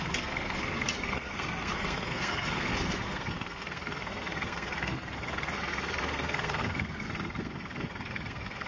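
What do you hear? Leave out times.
Boeing 747-400's four turbofan engines running at taxi power as the jet rolls along the runway: a steady rumble and hiss with a thin high whine.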